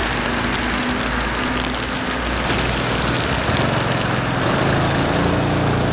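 City street traffic in the rain: a steady hiss of rain and wet roads under a low engine rumble, with a vehicle's hum growing louder in the second half.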